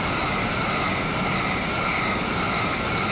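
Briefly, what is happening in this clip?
Hokuriku Shinkansen E7/W7-series train on the Hakutaka service going past close by, a loud steady rush of air and wheel noise.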